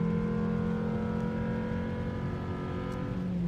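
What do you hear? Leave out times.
Renault Scenic's engine through a baffle-less UltraFlow muffler, heard inside the cabin while accelerating.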